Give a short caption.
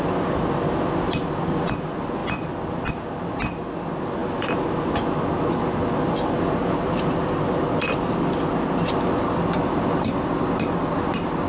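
Blacksmith's hand hammer striking a hot steel knife blade, held in tongs, on an anvil: sharp ringing blows at irregular spacing, sometimes two or three close together, with pauses between. A steady low hum runs underneath.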